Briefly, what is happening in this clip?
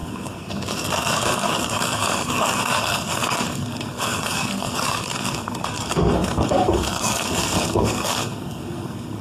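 Plastic zip-top bag of icing crinkling as it is twisted and squeezed by hand.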